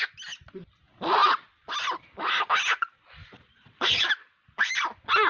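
An animal calling loudly and repeatedly, about a dozen short calls at roughly two a second, each one shifting in pitch.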